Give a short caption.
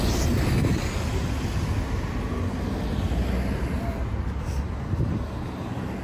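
A car driving past close by on the street.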